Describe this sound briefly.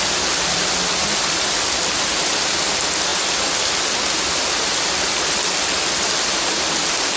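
Steady, even hiss of rain falling.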